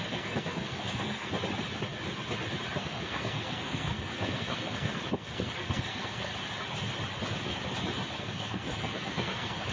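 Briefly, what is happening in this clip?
Express train running at speed, heard from inside a coach: a steady rumble and rattle of wheels on the rails.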